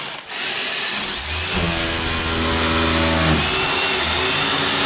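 Power drill boring a hole, its motor running in two spells of about two seconds each, over the steady sound of a vacuum cleaner catching the dust.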